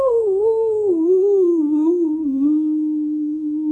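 A single voice humming one long unaccompanied note that wavers and slides downward in pitch, then holds steady over the last second or so.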